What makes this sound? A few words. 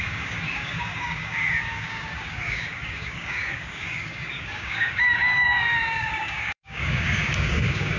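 rooster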